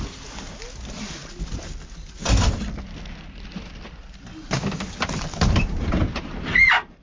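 A few separate knocks and thuds, then a short squeal that rises and falls near the end.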